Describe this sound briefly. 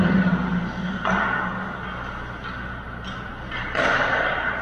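Distant ice hockey play in an echoing indoor rink: sharp cracks of sticks striking pucks and pucks hitting the boards, about a dozen spread irregularly through the stretch, each ringing out in the hall. A steady hum runs underneath.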